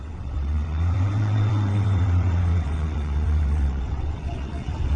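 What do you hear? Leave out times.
Diesel engines of several pick-and-carry hydraulic cranes revving up and down repeatedly as they take the weight of a heavy machine on their booms.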